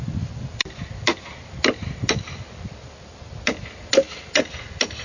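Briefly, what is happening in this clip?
Hammer blows on the wooden brace of a fence corner post: about fourteen sharp strikes in three quick runs, with short pauses between them.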